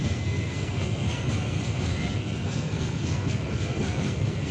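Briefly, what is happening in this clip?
Wagons of a Babaranjang coal train rolling past close by: a steady low rumble of wheels on rail, with scattered clicks of the wheels over the track.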